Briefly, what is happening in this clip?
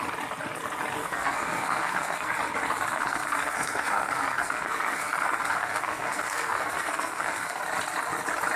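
Heavy rain falling steadily.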